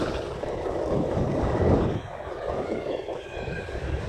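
Riding noise from a two-wheeler on the move: wind on the microphone mixed with engine and tyre noise. The noise is loudest for the first two seconds, then drops a little.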